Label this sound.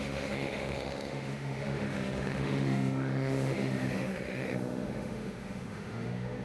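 motorcycle engine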